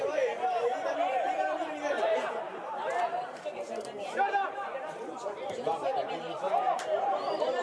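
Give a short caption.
Indistinct chatter of several voices talking over one another, continuous throughout.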